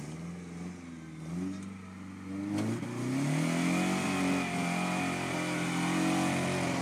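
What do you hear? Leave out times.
Jeep Wrangler YJ engine revving hard on a slick mud bank climb.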